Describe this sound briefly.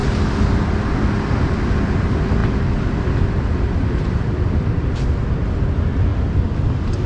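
Steady running noise of a moving vehicle: a low rumble with an engine hum.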